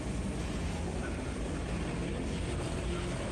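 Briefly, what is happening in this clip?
Steady busy-city ambience: a continuous low rumble under a wash of street noise.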